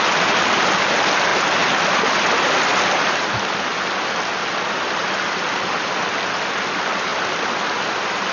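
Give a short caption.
Creek water rushing steadily.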